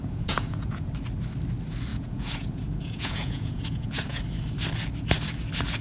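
1991 Donruss baseball cards being thumbed through one at a time, each card slid off the stack: faint, scattered flicks and clicks of cardboard, about eight over the few seconds.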